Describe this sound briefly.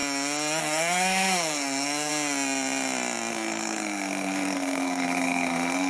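Webra Silverline .61 two-stroke glow engine running on a test stand with an 11x7 propeller.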